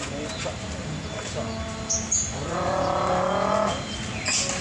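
A single drawn-out call lasting about a second in the middle, from a person or the cattle, with a brief high bird chirp just before it and a short hiss-like noise near the end.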